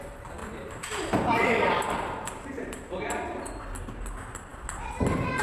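Table tennis ball clicking off bats and the table during a rally, with people's voices in the hall around it.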